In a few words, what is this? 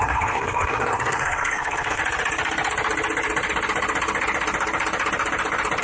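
tractor engine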